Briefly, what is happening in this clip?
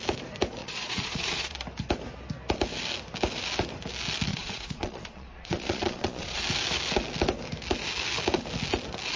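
Aerial fireworks bursting overhead: many sharp bangs in quick, irregular succession, with stretches of crackling hiss from the bursting shells between them.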